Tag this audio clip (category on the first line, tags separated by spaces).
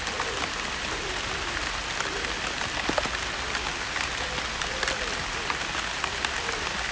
Soundscapes > Nature
field-recording gentlerain leaves nature rain